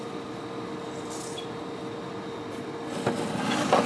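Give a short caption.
Screws being backed out of a metal UPS battery case and metal parts handled: scattered sharp clicks and taps.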